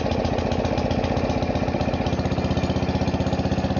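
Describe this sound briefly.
Wheel Horse Commando 800 lawn tractor being started.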